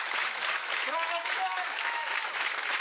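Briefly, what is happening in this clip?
A large theatre audience applauding steadily: a dense wash of many hands clapping.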